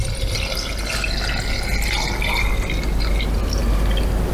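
Half a litre of 40% vodka poured in a steady stream into a jar of boiled walnut scales, slowly getting louder as it fills.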